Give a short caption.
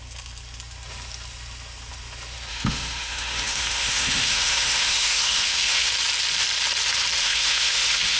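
Flour-coated black morel mushrooms frying in hot peanut oil.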